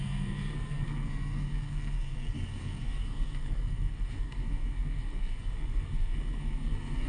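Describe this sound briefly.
Car driving slowly, its engine a steady low rumble mixed with wind noise on an outside-mounted camera's microphone.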